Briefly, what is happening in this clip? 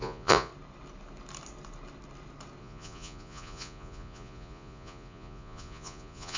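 Crinkling and rustling of a trading-card pack wrapper being handled and torn open.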